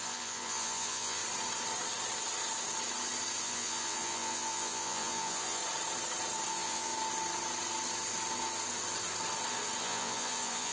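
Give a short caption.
An АИП-10 bee-bread extractor running steadily with a constant whine, its beater knocking the bee bread out of frozen comb cuts fed into the hopper.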